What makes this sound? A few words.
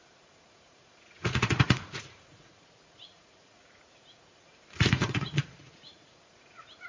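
wild turkey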